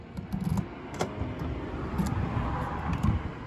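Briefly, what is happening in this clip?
A door key going into a deadbolt lock cylinder and turning, a series of sharp metallic clicks and clacks.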